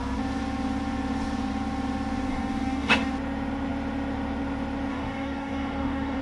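Forklift engine running steadily, its pitch shifting slightly just under half a second in, with one sharp knock about three seconds in.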